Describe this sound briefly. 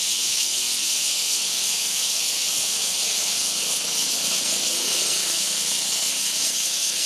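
Takasago bear cicadas (Cryptotympana takasagona) calling in a loud chorus, one continuous high buzzing hiss without breaks.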